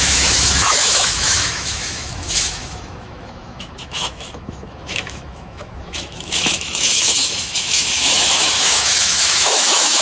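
Heavy-duty aluminium foil crinkling and rustling as it is wrapped tightly around a pork butt, louder at the start and again near the end, quieter in between.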